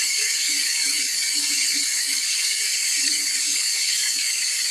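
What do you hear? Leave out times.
Whole chicken deep-frying in oil: a steady sizzle of bubbling hot oil.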